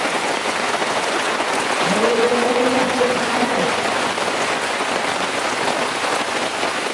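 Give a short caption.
Heavy rain pouring onto a river's surface, a steady dense hiss of drops hitting water.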